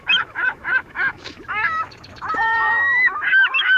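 Yellow-legged gull calling: a quick run of short cries that rise and fall in pitch, one longer held call about two seconds in, then more short cries.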